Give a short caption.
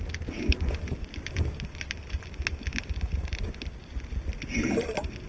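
Muffled underwater noise heard through a GoPro HERO 2's waterproof housing: a steady low rumble of moving water.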